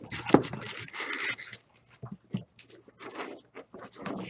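Cardboard shipping case of card boxes being handled: a sharp thump about half a second in as the case is set down, then cardboard scraping and rustling as the outer carton is slid up off the stacked boxes, with scattered small knocks.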